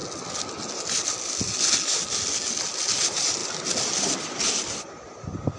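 Thin plastic bag crinkling and rustling as it is handled and untied, over a steady rush of wind and waves. The rustling stops about four and a half seconds in, followed by a couple of low bumps.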